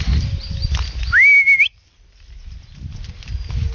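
Footsteps and rustling on a leaf-strewn woodland path. About one and a half seconds in, one loud, clear whistle of about half a second slides up, holds level, and flicks higher at the end. The footsteps stop briefly after it and then resume.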